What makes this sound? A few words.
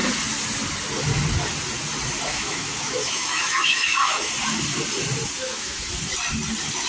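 pressure spray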